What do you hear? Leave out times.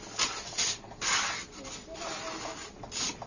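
Short scraping strokes and light clicks of hand tiling work on ceramic wall tiles.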